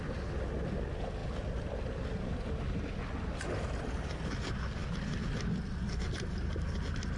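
Wind buffeting the microphone over open sea, with water washing against a boat's hull. A few sharp ticks stand out about three, four and six seconds in.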